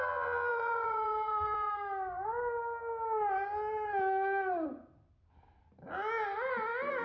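Drawn-out howling voice, processed by a voice-changer app: one long howl lasting about five seconds that wavers in pitch in its second half, then after a short gap a second howl with a quick wobbling pitch.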